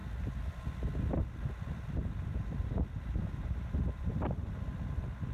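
Vehicle driving on a rough gravel road, heard from the open side window: a steady low rumble of tyres and engine, with wind buffeting the microphone and irregular thumps and jolts from the bumpy surface.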